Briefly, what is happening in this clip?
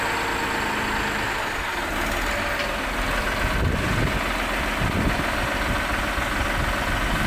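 Massey Ferguson 9500 tractor's diesel engine running steadily at low speed.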